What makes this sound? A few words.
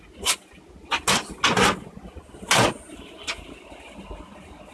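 puppy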